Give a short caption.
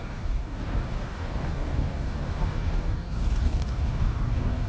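Heavy diesel logging-truck engines running with a continuous low rumble.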